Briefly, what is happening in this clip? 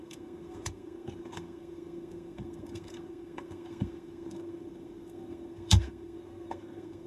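Irregular clicks, taps and light scraping of a pick digging at silicone sealant in an e-bike battery pack, with a handful of sharper taps, over a steady hum.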